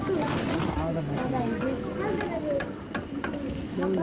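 Background voices talking over the faint sizzle of puris deep-frying in oil in an iron kadhai, with four sharp clicks in the second half.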